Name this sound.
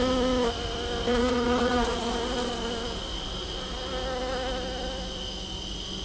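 honeybee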